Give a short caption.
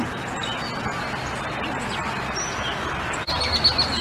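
Songbirds chirping over steady outdoor background noise.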